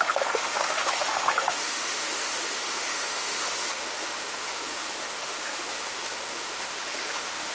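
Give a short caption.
Shallow rocky stream running and babbling over stones.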